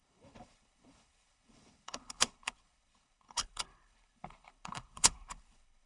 Sound effects > Vehicles
Locking/Unlocking Seatbelt
The click sounds of a seatbelt being locked and unlocked. Recorded with a 1st Generation DJI Mic and Processed with ocenAudio